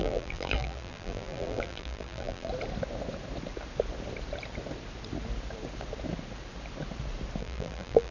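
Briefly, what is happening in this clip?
Underwater sound heard through an action camera's waterproof housing.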